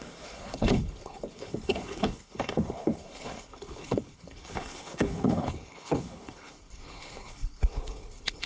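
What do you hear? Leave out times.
Irregular knocks and thumps on a plastic kayak hull as a freshly caught giant snakehead is handled and laid down in the boat.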